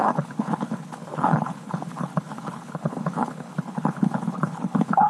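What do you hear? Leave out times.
Muffled underwater noise picked up by a camera in a waterproof housing: a steady low rumble with irregular soft knocks and clicks.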